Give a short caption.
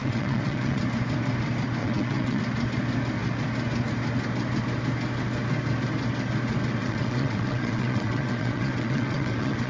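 Polaroid Polarvision player's motor and cooling fan running with a steady, unchanging hum and whir as the film plays.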